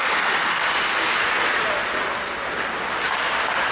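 Ice hockey play on the rink: skates scraping and carving the ice, with a few short sharp clacks a little after two and a half seconds in.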